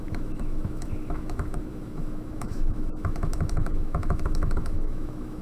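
Stylus writing on a tablet or pen display: faint, light clicks and taps, some in quick runs, as the pen tip strikes the surface.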